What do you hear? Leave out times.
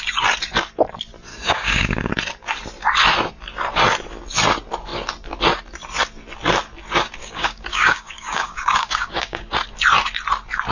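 Biting and chewing a slab of airy, rainbow-coloured ice: dense crackling crunches throughout.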